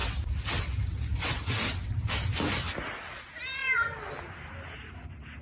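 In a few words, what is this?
cat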